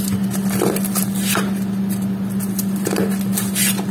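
Tarot cards being handled and shuffled: a few short, soft flicks and rustles over a steady low hum.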